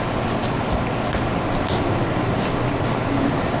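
Two small sharp clicks, about half a second apart, with a few fainter ticks, as a BCD inflator assembly's threaded fitting is turned by hand onto the bladder; otherwise quiet room tone.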